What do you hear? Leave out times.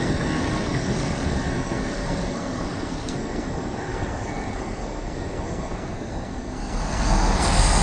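A train moving through a railway station.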